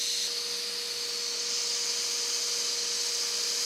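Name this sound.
hot air gun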